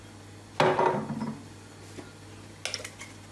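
Kitchenware clinking as a sauce is mixed in a small ceramic bowl: one sharp, loud knock with a short ringing tail about half a second in, then a lighter click about two and a half seconds in. A steady low hum runs underneath.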